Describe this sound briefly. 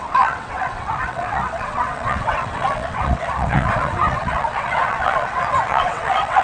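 A pack of hunting dogs barking and yelping over one another in a dense, unbroken chorus, the dogs giving tongue as they chase wild boar.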